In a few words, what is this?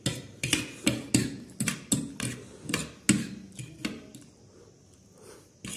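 cutlery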